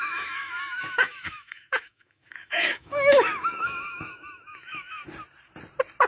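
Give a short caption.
A person laughing hard in high-pitched, wheezy peals of rapid repeated pulses. The laughter comes in three long fits with short breaks between them.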